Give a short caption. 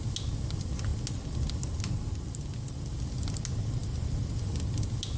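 Wood fire burning in a fireplace: a steady low rumble from the flames, with frequent sharp crackles and spitting pops at irregular moments.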